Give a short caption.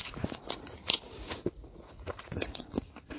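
Close-miked eating by hand: wet chewing, crunches and lip smacks of a man eating lamb curry and rice, in irregular bursts.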